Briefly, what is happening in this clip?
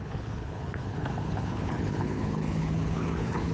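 Motor vehicle engine on a city street.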